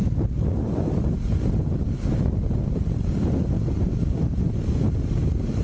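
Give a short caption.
Loud, steady wind buffeting on a motorcycle rider's action-camera microphone while riding at road speed, with the rumble of the ride beneath it.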